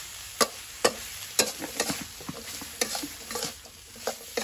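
A metal spoon stirs and scrapes against a metal wok, knocking against the pan over and over from about half a second in, over the steady sizzle of a stir-fry frying in oil.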